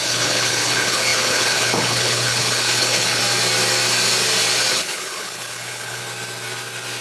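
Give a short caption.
Dairy barn machinery running: a steady electric-motor hum under a loud rushing noise.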